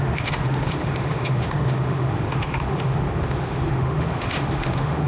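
Hard plastic doorbell camera housing and its mounting plate being handled: scattered small clicks and taps, a cluster about half a second in and the loudest near the end, over a low steady hum.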